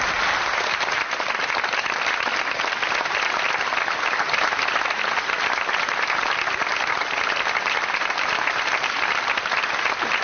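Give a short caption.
Concert hall audience applauding.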